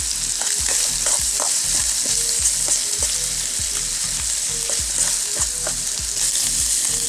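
Diced meat sizzling in a frying pan, with frequent short clicks of a utensil stirring against the pan.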